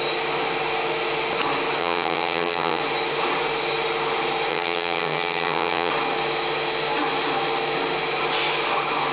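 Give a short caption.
Acra 9x42 knee mill converted to CNC running, a steady motor hum with a constant high whine and only slight changes in the noise now and then.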